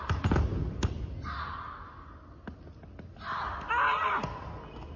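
Bodies thudding onto a wooden gym floor as one Shorinji Kempo competitor throws the other, a cluster of thumps in the first second, echoing in a large hall. Two loud shouts follow, about one and a half seconds in and near four seconds.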